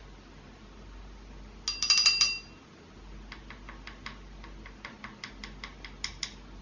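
Small clinks against glass, such as a paintbrush knocking in a glass rinse jar: a quick run of clinks with a brief ring about two seconds in, then a series of lighter ticks.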